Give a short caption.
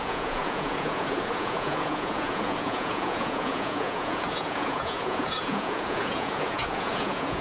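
Running water, a steady rush.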